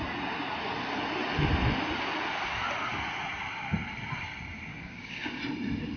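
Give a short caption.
Heavy sea surf breaking and rushing up the beach: a steady, deep roar of rough waves.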